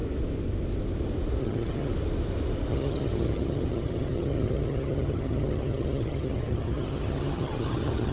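Steady noise of breaking surf with wind rumbling on the microphone.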